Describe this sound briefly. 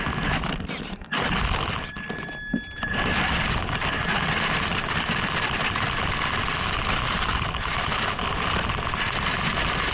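Radio-controlled car driving over gravel, picked up by its onboard camera: a dense rattling and crunching of stones under the tyres.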